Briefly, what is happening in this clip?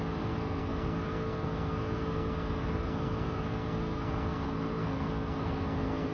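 Supercharged, fuel-injected 427 Chevy big-block V8 of a circle-racing boat running hard at race speed, heard onboard over a loud rush of wind and water.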